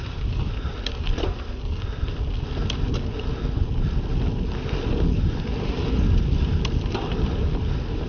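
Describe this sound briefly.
Ibis Ripley mountain bike descending a dirt singletrack at speed: wind buffeting the microphone over the rumble of knobby tyres on packed dirt and rock, with scattered clicks and rattles from the trail.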